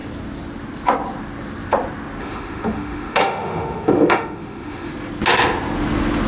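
Mallet knocking OSB spacer blocks into an OSB timber support: a series of sharp wooden knocks roughly a second apart, with a quick triple knock just past the middle and the loudest blow near the end.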